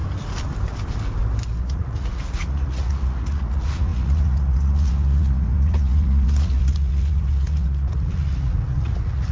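Road traffic rumbling past, with a heavy vehicle's engine growing louder about three and a half seconds in and fading near the end. Scattered light ticks and crunches of footsteps and brush run over it.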